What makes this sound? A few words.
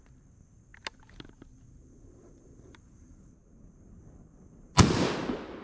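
shotgun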